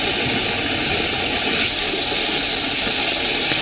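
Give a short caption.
Portable engine-driven water pump on a cart running steadily, pumping floodwater out of a waterlogged lane, with a steady hiss over it.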